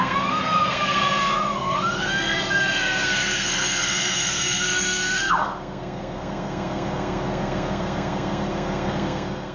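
Turbocharger clamped in a vise, spinning up: a whine rising in pitch for about six seconds, then dropping away sharply, over a steady low hum.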